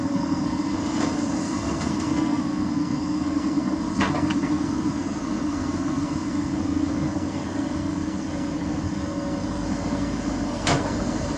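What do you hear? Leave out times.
Diesel engines of a Komatsu PC200 excavator and a Mitsubishi Fuso Canter dump truck running steadily while the truck is loaded with dirt.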